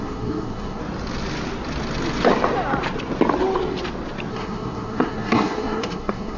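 Tennis rackets striking the ball on a clay court: a serve and the opening shots of a rally, heard as a few sharp hits one to two seconds apart over a quiet stadium hush.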